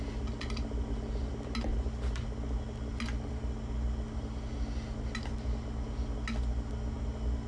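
Scattered light clicks and taps, roughly one a second at irregular spacing, from hands working a small rolled paper scroll out of a wooden presentation box, over a low steady hum.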